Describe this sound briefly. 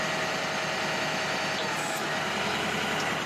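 Truck engine running steadily with the power take-off engaged, turning the hydraulic pump for the Altec boom: an even drone that holds at the same level throughout.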